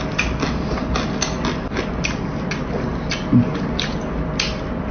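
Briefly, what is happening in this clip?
A person eating close to the microphone: irregular crunchy bites, chewing and mouth clicks.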